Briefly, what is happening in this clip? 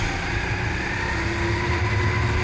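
Go-kart's motor heard from on board while it laps.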